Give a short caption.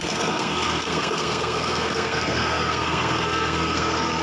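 Diesel engine of a 27 hp Kubota compact tractor running steadily under load, driving a 4-foot Kubota KRX 101 rotavator through weedy soil.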